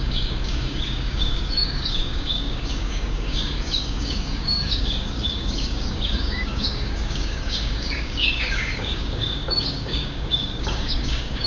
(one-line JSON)
{"title": "丹路, 南迴公路 Shizi Township - Bird call", "date": "2018-03-28 05:52:00", "description": "Beside the road, Chicken roar, in the morning, Traffic sound, Bird call\nBinaural recordings, Sony PCM D100+ Soundman OKM II", "latitude": "22.20", "longitude": "120.75", "altitude": "90", "timezone": "Asia/Taipei"}